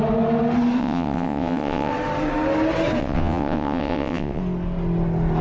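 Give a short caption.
Porsche 991.2 GT3 RS's flat-six engine through its muffler-delete exhaust, driven on the road: the revs climb and fall.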